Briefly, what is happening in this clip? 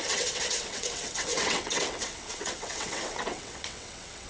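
A bag crinkling and rustling as a cat moves and plays inside it.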